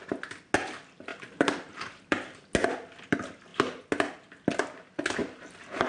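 A metal spoon stirring and tossing a blood cockle salad in a large plastic mixing bowl, knocking and scraping against the bowl and the wet cockles about twice a second.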